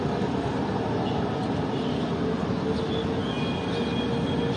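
Steady road traffic noise from a busy main road, with a vehicle's engine drone holding a steady pitch through the second half.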